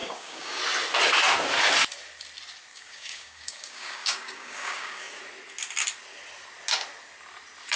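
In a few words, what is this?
metal lathe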